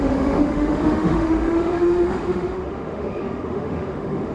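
Ride inside an 81-718/719 metro car in motion: a steady rumble and hiss of running gear, with a whine rising in pitch over the first two seconds or so as the train picks up speed, then a lower, steadier run.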